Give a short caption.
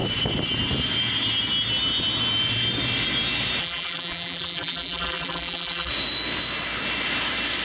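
Rolls-Royce RB211 turbofans of a Boeing 747-400 running.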